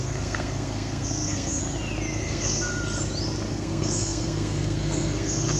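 Outdoor ambience: birds chirping, with a short high call repeating about once a second and a lower falling whistle about one and a half seconds in, over a steady low hum.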